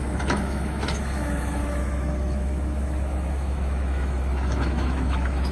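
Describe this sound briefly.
CAT hydraulic excavator's diesel engine running steadily as the machine digs, with a faint whine that comes and goes and scattered sharp knocks and clanks from the bucket and arm working the mud.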